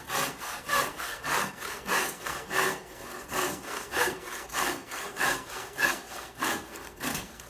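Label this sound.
hand saw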